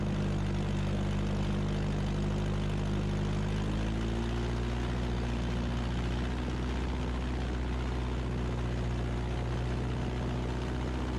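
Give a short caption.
Airboat's Continental O-200 aircraft engine and propeller running at speed.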